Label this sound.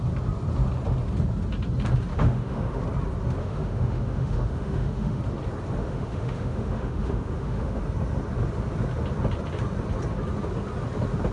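tram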